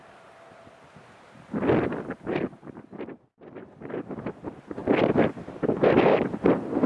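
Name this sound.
wind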